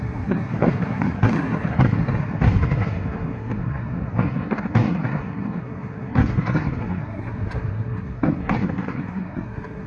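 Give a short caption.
Aerial firework shells bursting: a string of sharp booms, each trailing off in a long rolling rumble.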